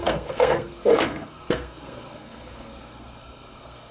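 Several sharp knocks and clatters during the first two seconds, then a steady low hum from an Anova sous vide immersion circulator running in its water bath. The sound cuts off just before the end.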